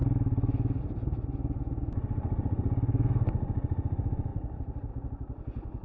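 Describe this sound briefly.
Royal Enfield Scram 411's single-cylinder engine running under throttle as the motorcycle rides, a steady rapid beat of exhaust pulses.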